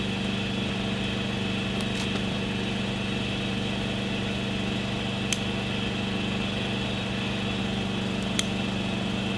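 A steady engine hum at an even level, with a few sharp snaps about two, five and a half and eight and a half seconds in from a freshly lit kindling fire catching.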